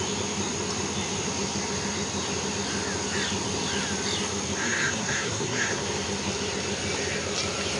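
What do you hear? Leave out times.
Steady drone of diesel trains idling.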